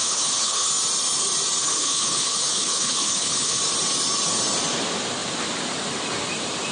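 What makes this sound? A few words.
background noise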